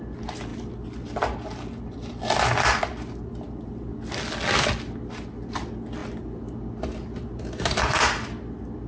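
Kitchen knife cutting the stalk ends off romaine lettuce hearts on a plastic cutting board: four short cuts spread over several seconds, two of them ending in a sharp click of the blade on the board.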